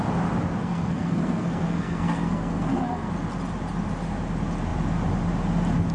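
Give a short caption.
Diesel locomotive engine of an Angelina & Neches River Railroad unit running with a steady low drone as it moves slowly past with its short train.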